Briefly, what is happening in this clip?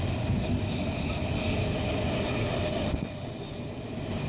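Electric passenger train running at speed on the track, heard from inside the carriage: a steady rumble of wheels and running gear.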